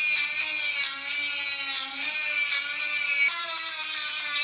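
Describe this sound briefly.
Electric rotary tool grinding the inside of a steel hammer head's eye with a cylindrical abrasive bit: a high whine whose pitch sags and recovers as the bit is pressed into the metal, with a couple of sudden jumps in pitch.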